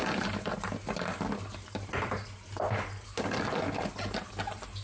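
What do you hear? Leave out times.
Water splashing and running, with scattered knocks.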